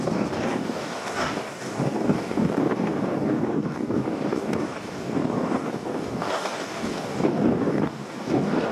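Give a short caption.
Wind buffeting the microphone of a moving camera, with the steady hiss and scrape of snowblades and a snowboard sliding over packed snow.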